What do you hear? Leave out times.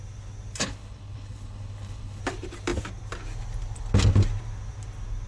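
Small clicks and rattles of a screwdriver and plastic case panels being handled while the last screws go into an Asus G20 compact PC case, over a steady low hum.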